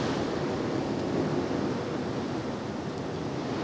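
Steady, even background hiss of room tone, with no other distinct sound.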